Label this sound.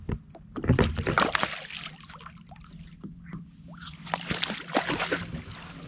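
fish splashing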